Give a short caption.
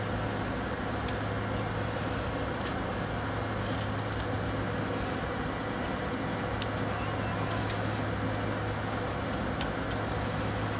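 Steady cabin noise of a McDonnell Douglas MD-88's rear-mounted Pratt & Whitney JT8D turbofans at low, idle-taxi power as the jet taxis and lines up on the runway, a constant low drone with a few faint clicks and no spool-up.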